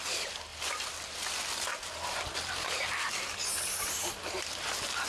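Dry leaf litter crackling and rustling in dense, irregular crackles, with a brief high hiss about four seconds in.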